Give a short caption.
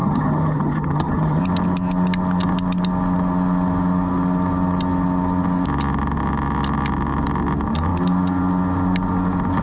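Jet boat engine running under way, its pitch shifting up and down several times, with frequent sharp clicks over it.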